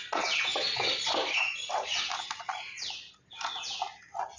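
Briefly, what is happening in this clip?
Birds chirping.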